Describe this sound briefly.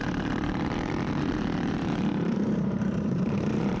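Stock Predator single-cylinder four-stroke kart engines running hard together in a racing pack, their note rising and falling with the throttle through the turns.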